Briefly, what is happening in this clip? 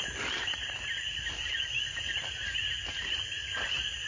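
Dense night chorus of frogs and insects, a steady high chirping. Scattered soft knocks of footsteps and the phone being handled sound over it.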